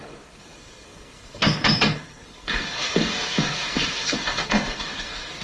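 Three quick knocks on a door, followed by a few fainter clicks and taps as the door is handled.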